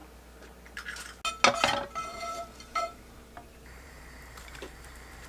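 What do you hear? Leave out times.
Dishes and cutlery clinking and knocking in a small room, a string of sharp separate clinks.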